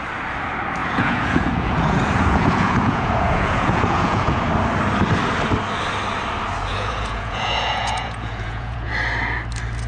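Road traffic: a passing vehicle swells and fades, then a steady low engine drone sets in about five and a half seconds in.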